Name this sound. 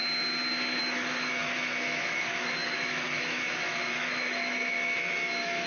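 vacuum cleaner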